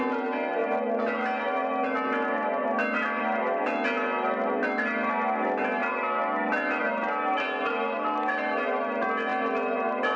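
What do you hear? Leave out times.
Five church bells rung together in full peal (plenum), their strokes overlapping in a dense, continuous ringing that holds steady throughout.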